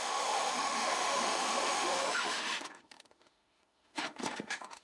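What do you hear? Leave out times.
Mastercraft cordless drill running under load against a trailer's steel I-beam, boring pilot holes and driving self-tapping screws for a bracket.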